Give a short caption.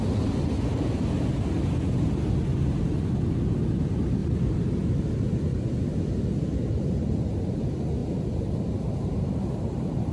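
Rough ocean surf after a storm: a steady, deep rumble of breaking waves.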